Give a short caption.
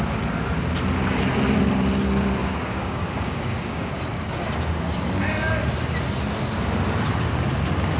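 City street traffic: car engines running and passing, some rising in pitch as they pull away and accelerate, over a steady street background.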